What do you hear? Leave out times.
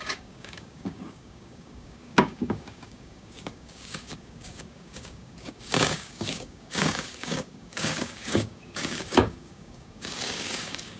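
Slime covered in a layer of thin metallic foil being pressed and kneaded by hand. The foil crinkles and crackles, with sharp pops and clicks.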